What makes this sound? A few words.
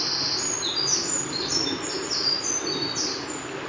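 songbird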